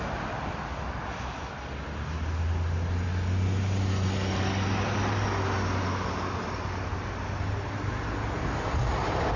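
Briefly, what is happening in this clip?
Outdoor traffic noise: vehicles swell past one after another.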